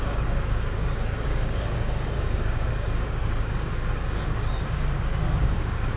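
Steady low rumble of a moving bus heard from inside the cabin: engine and tyre-on-road noise.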